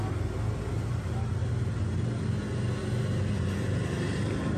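A steady low mechanical rumble with a constant hum, unchanging throughout.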